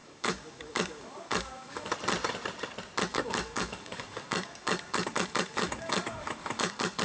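Airsoft guns firing: three single shots about half a second apart, then from about three seconds in, rapid semi-automatic shots in runs of roughly six a second.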